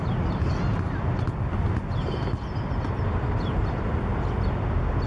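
Outdoor ambience of a youth football match: a steady low wind rumble on the microphone, distant children's voices, and a few sharp knocks, the loudest about halfway through.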